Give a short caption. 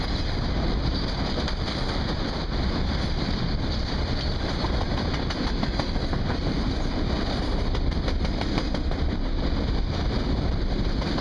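A long freight train of enclosed autorack cars rolling past: a steady rumble of steel wheels on the rails, with a clickety-clack of the car trucks.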